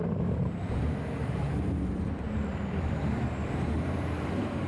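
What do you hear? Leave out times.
Diesel semi-truck engines running.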